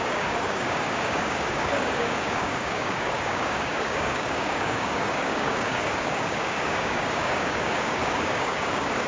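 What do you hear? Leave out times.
Fast, shallow mountain stream rushing over rocks and boulders as white-water rapids, a steady, unbroken sound of water.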